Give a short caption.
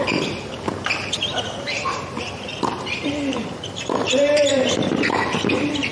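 Tennis rally on a hard court.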